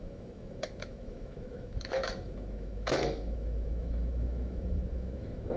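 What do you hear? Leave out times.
Scattered single airsoft gun shots, sharp snaps at irregular intervals.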